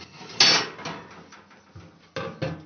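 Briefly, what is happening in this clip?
Small sheet-metal wood stove being handled: a run of metal knocks, clatters and scrapes as stove-pipe sections are taken out of it and set on its top.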